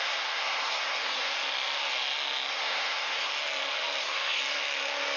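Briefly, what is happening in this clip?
Ford Super Duty dually diesel pickup pulling a sled under full throttle: a loud, steady diesel engine roar under heavy load, its pitch wavering only slightly.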